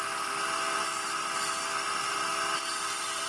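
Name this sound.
scroll saw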